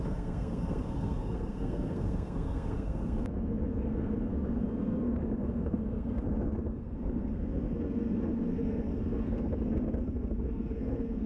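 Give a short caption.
Wind rushing over the microphone of a camera mounted on a road bike at race speed, a loud, steady rush with no letup.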